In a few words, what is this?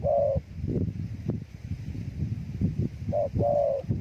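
spotted dove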